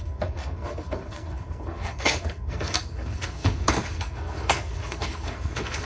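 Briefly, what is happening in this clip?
Cardboard box being pried open by hand: scattered scrapes, taps and rustles as the flaps and a cardboard insert are pulled loose.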